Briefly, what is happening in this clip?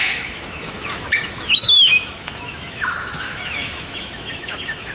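Palm cockatoo calling.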